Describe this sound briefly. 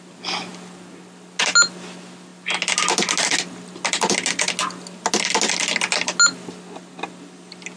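Typing on an Apple IIe keyboard: quick bursts of clacking keystrokes with short pauses between them.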